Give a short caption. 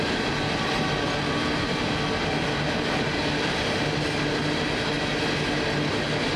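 Freight train cars, covered hoppers, rolling steadily past with the continuous noise of steel wheels on rail.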